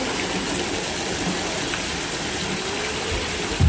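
Steady rush of water falling and splashing at a pool's water-play feature. A few low thuds come near the end.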